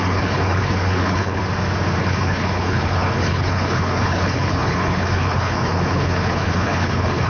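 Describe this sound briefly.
AEC RT double-decker bus's six-cylinder diesel engine running steadily under way at road speed, with road noise.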